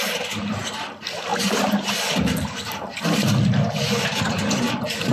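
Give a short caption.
Water splashing and trickling around a small rowboat as it is rowed.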